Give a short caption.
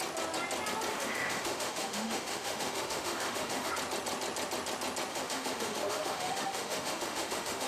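CNY E900 portable embroidery machine running, its needle stitching out a design in the hoop with a rapid, even clatter of needle strokes.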